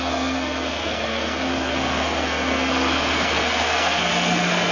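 Hino 500 tanker truck with a tank trailer driving by, its diesel engine running under a steady rush of road noise; the engine note sits lower from about four seconds in.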